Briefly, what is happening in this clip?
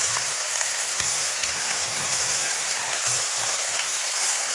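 Steady rain falling, a constant hiss with scattered drip ticks.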